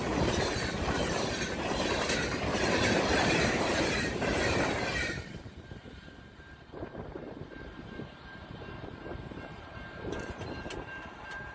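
Freight train boxcars rolling past at close range, the wheels clattering over the rails, until the last car clears about five and a half seconds in. The sound then drops to a fading rumble, with a level-crossing warning bell ringing steadily.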